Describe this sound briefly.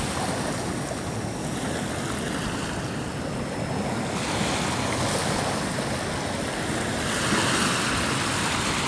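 Surf washing onto the beach, mixed with wind on the microphone.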